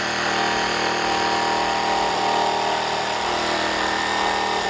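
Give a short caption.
Corded electric jigsaw running steadily while cutting through a steamed Douglas fir board.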